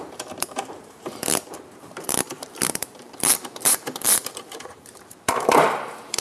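Small metallic clicks and scrapes as the battery positive bus bar and its terminal hardware are worked loose from a golf cart's battery pack, with one louder metal clank about six seconds in.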